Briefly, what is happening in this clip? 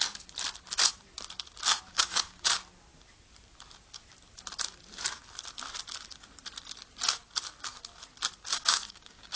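A 5x5x5 Rubik's cube being turned by hand: the plastic layers click and clack sharply in quick runs of several turns, with short pauses between.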